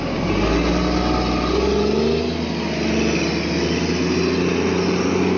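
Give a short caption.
JCB backhoe loader's diesel engine running hard as the machine works across muddy ground.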